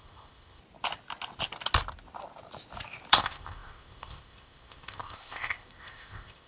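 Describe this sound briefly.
A plastic bag crinkling and rustling in irregular bursts as a small child handles it and reaches into it.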